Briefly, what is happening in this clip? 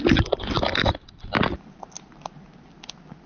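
Kea biting and pecking at a GoPro camera right against its microphone.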